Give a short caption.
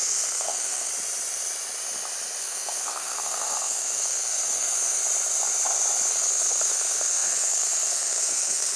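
Wilesco D14 model stationary steam engine running under steam, a steady hiss of escaping steam that slowly swells and fades.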